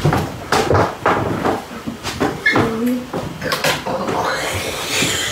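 Scattered light knocks and clicks of equipment being handled and turned round, in a small room.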